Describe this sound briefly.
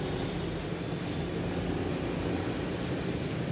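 Motorcycle engine running steadily while riding in slow, dense city traffic, a constant low hum over the rumble of surrounding cars and motorbikes.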